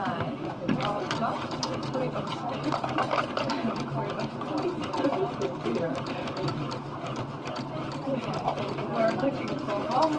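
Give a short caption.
Background murmur of voices from other dealers in a live-casino studio, continuous and low, with scattered light clicks and taps.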